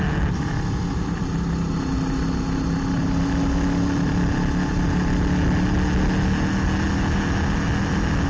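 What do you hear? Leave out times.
Motorcycle engine running under way, heard from a camera mounted on the bike, with steady wind and road noise.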